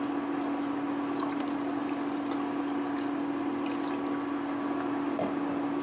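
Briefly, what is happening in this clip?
Water poured from a plastic pitcher into a pan of sautéed ingredients, over a steady low hum.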